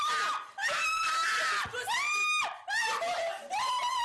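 A woman screaming in a string of long, high cries, about four in all, several dropping in pitch as they end.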